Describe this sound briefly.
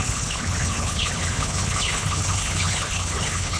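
Outdoor ambience.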